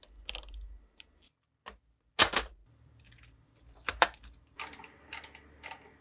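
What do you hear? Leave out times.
Hand tools working on an old wooden sewing machine cabinet as it is taken apart: irregular sharp clicks and taps of metal on metal and wood.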